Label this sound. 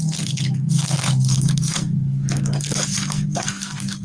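plastic bag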